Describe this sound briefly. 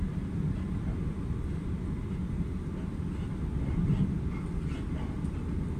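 Steady low rumble of an electric passenger train running at speed, heard from inside the carriage.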